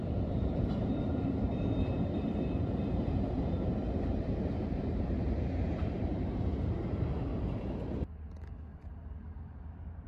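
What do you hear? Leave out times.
Diesel freight locomotives from BNSF and Canadian Pacific rumbling past.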